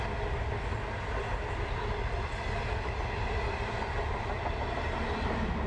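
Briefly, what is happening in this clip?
The Ghan passenger train rolling over a railway bridge: a steady heavy rumble of wheels on rails, with a high ringing tone from the wheels.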